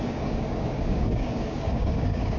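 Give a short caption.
Union Pacific passenger cars rolling past close by: a steady rumble of steel wheels on the rails.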